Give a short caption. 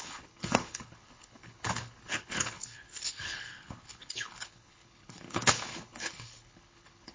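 A taped cardboard parcel being slit and torn open with a small blade: irregular scrapes, tears and taps of the blade and hands on the box.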